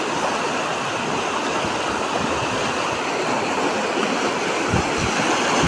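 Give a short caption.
Steady rushing of a fast-flowing river over rocks.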